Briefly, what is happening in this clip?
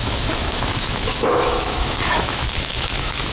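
Crackling fire with a steady hiss and many sharp pops and clicks throughout, the sound of an outdoor cooking fire.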